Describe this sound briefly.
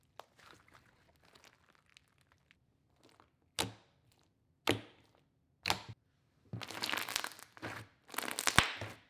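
Thick white slime topped with small candy-like pieces being poked, stretched and squeezed by hand: sticky crackling and popping. The sounds are sparse and quiet for most of the time.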